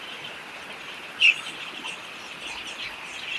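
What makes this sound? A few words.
chicks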